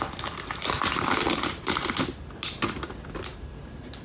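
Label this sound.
card pack wrapper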